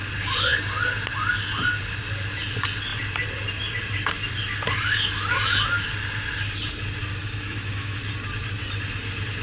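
Steady low hum with scattered runs of three or four short, high, falling chirps and a few sharp clicks.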